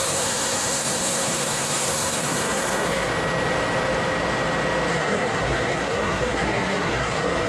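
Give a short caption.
Tanaka 6 kW laser cutting machine cutting 1/4-inch mild steel: a loud, steady mix of rushing hiss and machine hum with two steady tones.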